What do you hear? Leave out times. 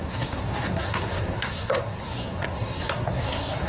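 A screwdriver turning the screws that hold the plastic shroud of a Subaru EA190V engine: irregular light clicks and scraping from the driver in the screw heads and plastic.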